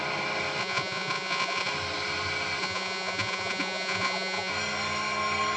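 Hockey arena crowd cheering a goal, with a steady goal horn held over the noise, heard through a television's speaker.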